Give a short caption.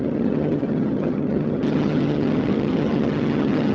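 Vintage rail speeder rolling along the track: a steady rumble of the cart and its steel wheels on the rails, with faint clicks.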